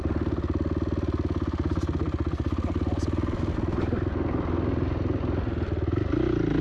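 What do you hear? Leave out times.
Dirt bike engine running hard and continuously, its revs rising and falling as it is ridden over the trail.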